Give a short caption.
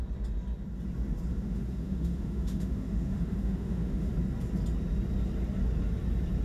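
Airbus A320 jet engines and airframe rumbling steadily, heard from inside the passenger cabin while the airliner rolls slowly on the ground.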